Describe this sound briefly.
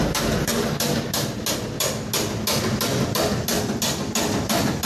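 Hammer blows: a few spaced strikes, a short pause.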